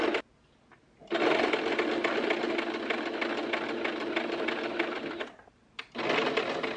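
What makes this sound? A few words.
sewing machine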